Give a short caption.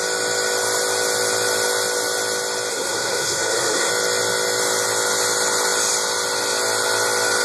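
Milling machine spindle running.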